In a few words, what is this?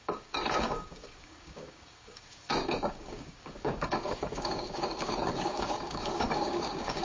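tire changer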